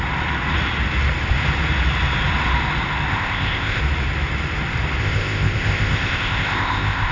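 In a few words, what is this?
wind noise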